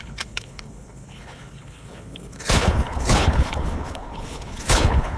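Three shotgun shots: two about half a second apart, then a third about a second and a half later, each with a long echoing tail. Near the end a run of short falling calls begins.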